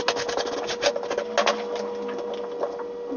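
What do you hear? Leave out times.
Small plastic and metal clicks and taps of laptop case parts being handled and fitted back together, in scattered clusters.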